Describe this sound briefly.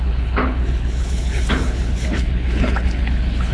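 Spinning reel and rod being worked during a lure retrieve.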